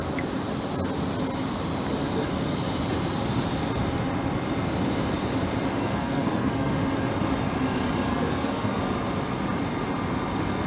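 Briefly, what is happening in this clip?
MittelrheinBahn class 460 (Siemens Desiro ML) electric multiple unit rolling slowly into the platform, with a steady rumble of running gear and motors and a low hum.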